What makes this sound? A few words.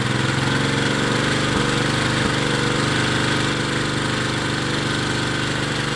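small engine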